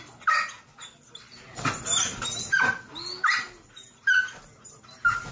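Ridgeback dog giving about six short, high-pitched yelps, some dropping in pitch, as it jumps excitedly at bubbles.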